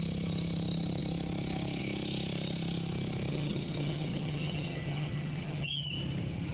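Steady low hum of a distant engine, with a single short high chirp about five and a half seconds in.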